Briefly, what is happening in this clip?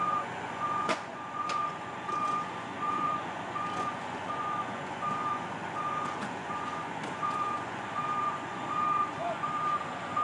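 Fire truck's warning beeper sounding steadily, a single high tone repeated at even intervals, over street noise.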